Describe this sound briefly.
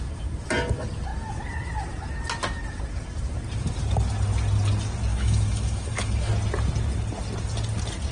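A large aluminium stock pot of khash simmering over a wood fire, with sharp clinks of a metal ladle against the pot now and then as it is stirred.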